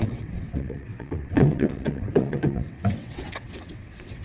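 Irregular knocks, clicks and clunks of hands working a hydraulic hose quick-coupler onto a tractor loader's fitting, pulling back the collar to push it in.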